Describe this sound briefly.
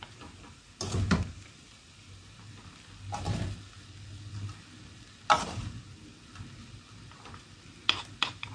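Wooden and metal spoons stirring and tossing fried rice in a metal wok.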